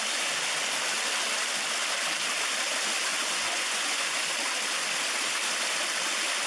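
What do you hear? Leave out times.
A small waterfall on a mountain stream, water spilling over mossy rocks and splashing into a shallow pool as a steady, even rush.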